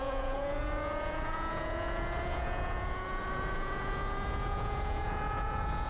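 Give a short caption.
Talaria Sting electric motorbike's motor, run by a GLE BAC8000 controller, whining under hard acceleration.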